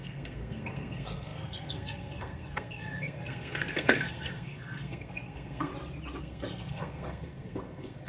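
Young Aseel–desi mix chickens calling in short, high cheeps and clucks over a low steady hum. A brief sharp noise about halfway through is the loudest moment.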